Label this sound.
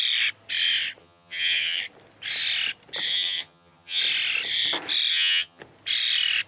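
starling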